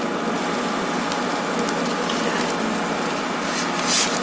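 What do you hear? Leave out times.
Piping bag of whipped cream being squeezed: faint rustling and squishing of the bag.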